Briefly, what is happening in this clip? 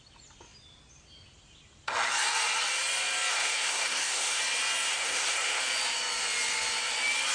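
Corded circular saw cutting a bird's-mouth notch into a wooden rafter board.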